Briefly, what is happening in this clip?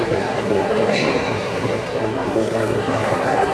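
A table tennis rally in a large hall: the celluloid ball clicking off the bats and table, amid voices around the court.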